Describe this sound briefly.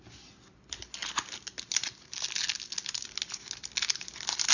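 A 1992 Pro Set football card pack's wrapper crinkling and tearing as it is pulled open by hand.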